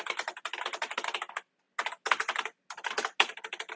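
Fast typing on a computer keyboard: three runs of quick keystrokes, broken by short pauses about one and a half and two and three-quarter seconds in.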